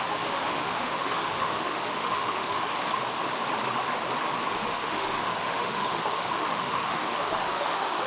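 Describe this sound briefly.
Flowing stream, a steady, unbroken rush of water.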